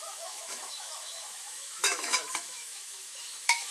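Meat searing in an aluminium pressure-cooker pot, a steady sizzle. A few knocks against the pot come about two seconds in, and one sharp, ringing knock comes near the end.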